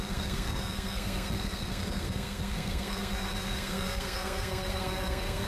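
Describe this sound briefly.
3DR Solo quadcopter's electric motors and propellers whining steadily as it hovers, heard from the camera mounted on the drone, with a ragged low rumble of buffeting air underneath.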